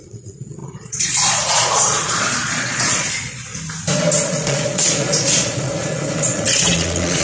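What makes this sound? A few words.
running water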